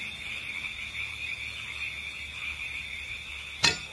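Steady chirring chorus of crickets, the night-time insect drone, over a low hum, with a single sharp knock near the end.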